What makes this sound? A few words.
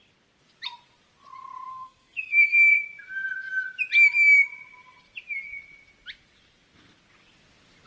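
applause, bird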